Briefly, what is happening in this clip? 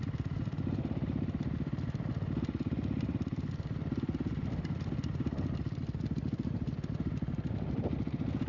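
Honda CRF250F's single-cylinder four-stroke engine running steadily as the trail bike is ridden.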